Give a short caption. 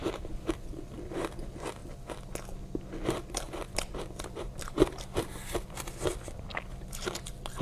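Close-up crunching and chewing of soft, powdery ice coated in matcha powder, bite after bite, with a dense, irregular crackle.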